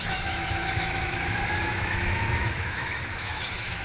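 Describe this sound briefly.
Go-kart running around the track, its motor's pitch rising and falling over and over as it speeds up on the straights and slows into the corners.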